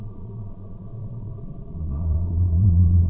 Jūrmala, Latvia, chimneys support wire
contact mics and geophone on chimney's support wire